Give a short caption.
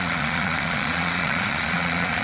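Large jet airliner's engines running, a steady rush of noise that slowly grows louder.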